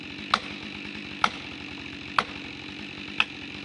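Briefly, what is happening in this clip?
Chainsaw cutting at full throttle into the base of a large pine.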